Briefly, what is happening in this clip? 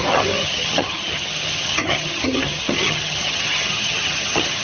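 Food sizzling as it is stir-fried in an aluminium wok, with a metal spatula scraping and knocking against the pan.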